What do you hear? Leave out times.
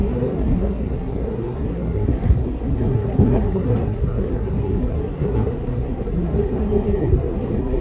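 Taiwan Railways EMU800 electric commuter train heard from inside the carriage while running: a steady low rumble of wheels on rail with scattered clicks.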